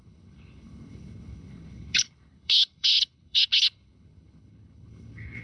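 Black francolin calling: a sharp click followed by four loud, harsh, rasping notes in quick succession, about one and a half to three and a half seconds in, over a low rumble. A fainter short note comes near the end.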